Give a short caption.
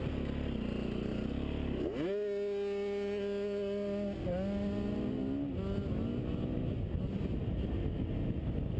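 Yamaha dirt bike engines being ridden hard on a trail.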